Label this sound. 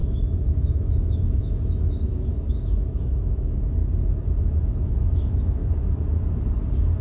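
car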